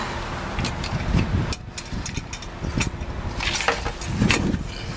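A handful of light clicks, knocks and scrapes as a metal headlight mounting frame and a plastic headlight bowl are wiggled into place against a Land Rover Defender's front panel.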